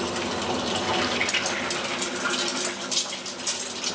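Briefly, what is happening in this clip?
An egg frying in hot oil in a frying pan: a steady sizzle that starts as the egg goes in, with crackling pops of spitting oil that come more and more often.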